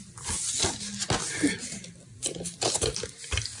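Plastic DVD case being handled and opened: a series of short clicks and knocks, the sharpest about a second in.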